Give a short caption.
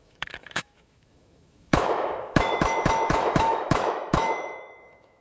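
Walther PPS M1 9mm pistol fired in several strings of quick shots. The bullets strike steel plate targets, which clang and ring briefly after each string.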